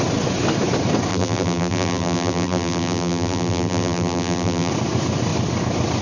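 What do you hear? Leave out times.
Matarmaja passenger train running along the line, a steady, loud rumble of wheels on the rails heard from a coach window.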